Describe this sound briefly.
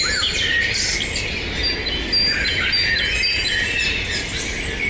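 Several small birds chirping and singing, with a recurring high dotted trill.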